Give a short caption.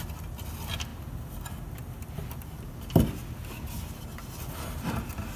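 Screwdriver backing small screws out of a metal instrument panel: faint repeated clicks and scrapes of metal on metal. Later come a few sharp knocks as the loosened panel is handled and set down.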